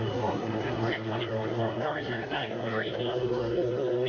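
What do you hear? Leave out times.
A pack of dwarf cars, small motorcycle-engined dirt-track race cars, running in formation on the track.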